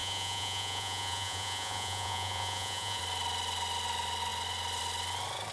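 Cordless impact driver running steadily forward, its screw-extractor bit drilling a pilot hole into the head of a stripped screw in wood. It stops near the end.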